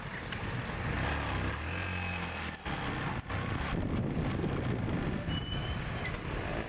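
Motorcycle engine running while the bike is ridden through city traffic, with road noise. The sound dips briefly twice about two and a half seconds in.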